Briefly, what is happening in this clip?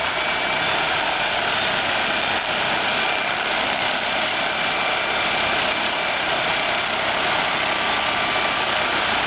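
Police MD Explorer twin-turbine NOTAR helicopter running on the ground with its rotor turning.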